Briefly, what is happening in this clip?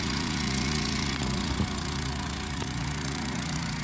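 Ruris 751KS motor cultivator with eight tilling blades, its engine running steadily under load as the tines churn through soil.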